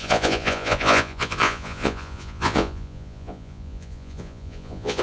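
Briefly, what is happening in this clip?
Hard plastic clamshell VHS cases and a VHS cassette being handled: scattered plastic clicks, knocks and crinkly rustles at irregular intervals.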